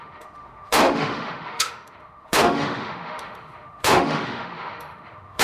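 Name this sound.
pistol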